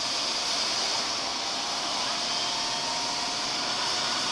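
Airbus EC135 P2+ helicopter on the ground, its twin Pratt & Whitney PW206B turboshaft engines running with the rotor turning: a loud, steady turbine whine over an even rushing noise.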